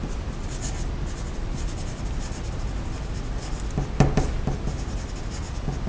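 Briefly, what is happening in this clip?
Pencil writing on a sheet of paper: a steady run of soft scratchy strokes.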